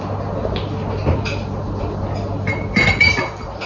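A porcelain coffee cup set down on its saucer, clinking twice with a short ring about two and a half seconds in.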